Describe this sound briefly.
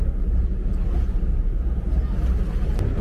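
Ferry engine running with a steady low rumble, with wind on the microphone and water rushing past the hull.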